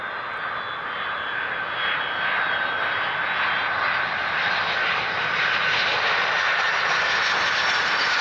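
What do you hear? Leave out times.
Boeing 757-200 airliner on final approach, gear down, its twin turbofan engines sounding as a steady whine over a rushing noise.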